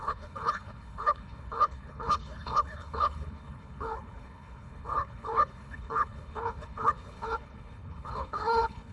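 Waterfowl calling over and over: a run of short calls, about two a second, with a few longer, drawn-out calls near the end, over a low steady rumble.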